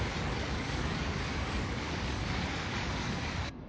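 E5-series Shinkansen bullet train passing through a station at high speed: a loud, steady rushing noise that cuts off suddenly near the end.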